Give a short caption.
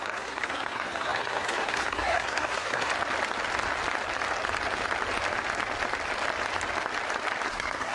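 Large grandstand crowd applauding steadily.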